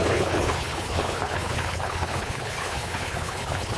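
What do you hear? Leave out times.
Sea water rushing and splashing along a sailboat's hull, with wind on the microphone, over a steady low hum.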